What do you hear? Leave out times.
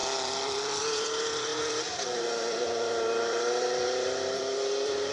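VW-powered sand-rail buggy engine revving hard on a dirt course, its pitch rising and falling several times.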